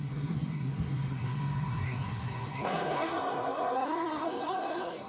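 Union Pacific diesel freight locomotives passing close by with a low engine rumble. About two and a half seconds in, the lead locomotive's multi-chime air horn sounds for about two seconds, its chord dipping slightly in pitch.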